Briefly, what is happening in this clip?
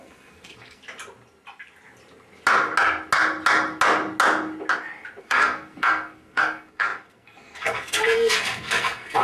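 Bath water splashing in bursts.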